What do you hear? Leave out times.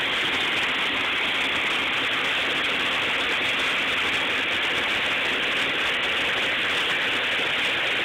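Fire hoses spraying high-pressure water streams with a steady loud hiss, over the fire engine's pump engine running.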